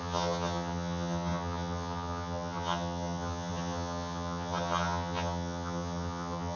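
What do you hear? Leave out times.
Diesel engines of a Caterpillar hydraulic excavator and dump trucks running steadily as a low rumble.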